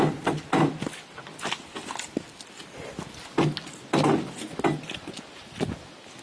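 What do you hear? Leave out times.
Footsteps walking on a rocky dirt trail.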